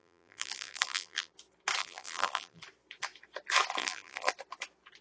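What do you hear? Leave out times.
A Gypsy Queen baseball-card pack wrapper being torn open and crinkled by hand.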